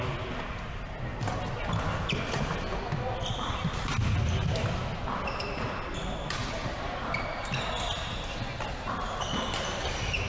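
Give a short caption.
Badminton rally: rackets striking the shuttlecock in repeated sharp clicks, with footfalls and shoe squeaks on the wooden court floor, in a large echoing hall with voices in the background.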